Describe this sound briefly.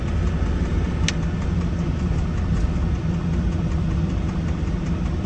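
Ford Transit van driving on a snowy road, heard from inside the cab: a steady low rumble of engine and road noise.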